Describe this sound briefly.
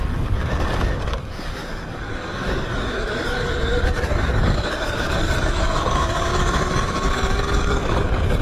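Electric dirt bike riding on a dirt trail.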